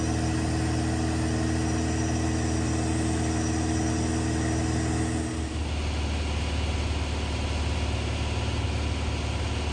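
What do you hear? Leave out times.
Vans RV light aircraft's piston engine and propeller running steadily in cruise.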